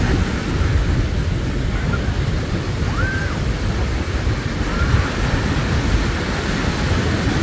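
Wind rumbling and buffeting on the microphone over the steady wash of ocean surf breaking on the beach. A faint, short, high call rises and falls about two and a half seconds in.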